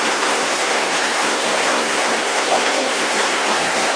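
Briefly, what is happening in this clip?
Waterfall rushing steadily, water pouring over rock.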